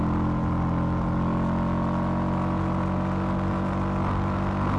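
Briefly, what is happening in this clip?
KTM 790 Duke's parallel-twin engine through its stock exhaust, riding at steady revs.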